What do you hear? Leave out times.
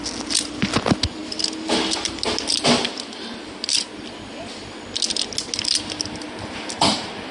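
Self-adjusting wire stripper clicking and snapping as it strips insulation off thin harness wires, in scattered clusters of sharp clicks with wire rustling between them.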